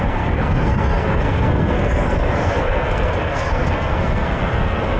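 Wind buffeting the microphone over the steady rushing rumble of a distant jet airliner.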